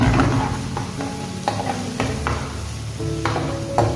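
Chopped onions and garlic frying in oil in a non-stick pan, sizzling steadily while a steel spoon stirs them, with repeated sharp clinks and scrapes of the spoon against the pan.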